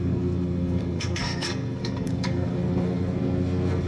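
Metal clinking from a chain-link gate and its latch, a quick cluster of clinks a little after a second in and two more soon after, over a steady low mechanical hum.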